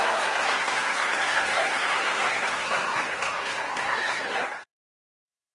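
Applause with crowd noise, a dense steady clatter of clapping, cutting off suddenly about four and a half seconds in.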